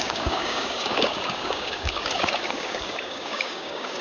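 River water flowing and lapping among rounded stones at the bank: a steady rushing wash with a few small clicks.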